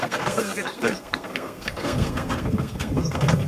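A vehicle travelling over a rough dirt track, rattling and knocking, with a low rumble that grows louder in the second half.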